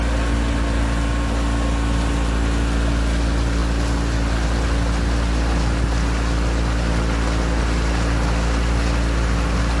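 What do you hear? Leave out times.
Motorboat engine running steadily under way: a constant low drone made of several steady tones, over a rush of water along the hull.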